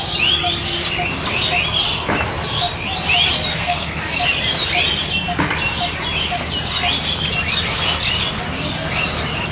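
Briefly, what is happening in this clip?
Many small birds chirping and twittering.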